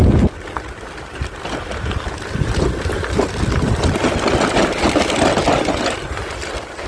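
Wind rushing over the microphone and the rolling noise of an e-bike on the move, opening with a loud blast of wind in the first half-second.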